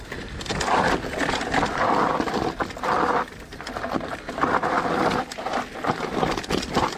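Electric mountain bike being ridden over rough, rocky trail: tyres on stones and the bike rattling, with irregular knocks and clatter throughout.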